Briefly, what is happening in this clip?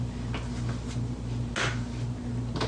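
Hand slaps during silent ASL signing.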